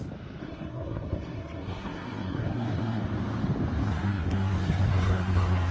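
De Havilland Beaver floatplane's nine-cylinder radial engine running at low power on the landing run, a steady low hum growing louder as the plane comes closer. Its floats skim the water after touchdown, adding a rushing hiss of spray.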